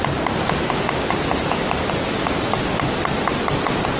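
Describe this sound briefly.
Knife chopping vegetables on a wooden board.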